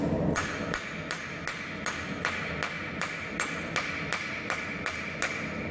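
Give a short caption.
Hand hammer striking a red-hot steel knife blade on an anvil during forging.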